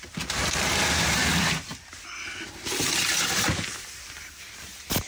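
Rustling and scraping handling noise as the camera is moved about, with one sharp click near the end.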